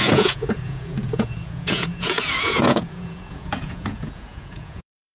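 Cordless drill/driver running in three short bursts as it drives screws to fix a corner shelf's bracket: a half-second burst at the start, a brief one about one and a half seconds in, then a longer one whose pitch dips under load and recovers.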